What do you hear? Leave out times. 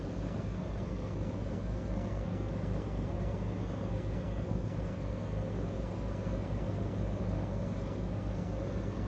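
A flying boat's propeller piston engines running in flight.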